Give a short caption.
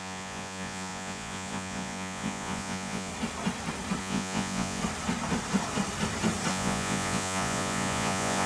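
LMS Stanier Black Five 4-6-0 steam locomotive No. 44871 approaching under steam.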